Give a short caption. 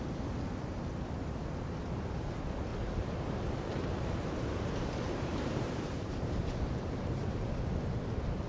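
A steady rushing noise.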